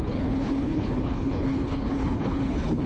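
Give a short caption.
Jet ski engine running steadily under way, holding one pitch that wavers a little, with wind buffeting the microphone and water rushing past the hull.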